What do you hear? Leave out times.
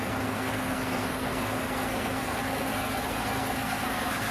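Diesel tractor engines running steadily at low revs.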